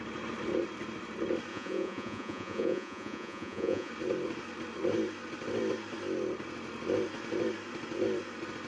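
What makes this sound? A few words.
scooter engine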